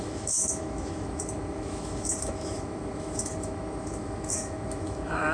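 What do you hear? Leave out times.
Chopped bacon scraped off a plastic cutting board into a stainless steel mixing bowl: a few short scrapes and knocks of the board against the bowl.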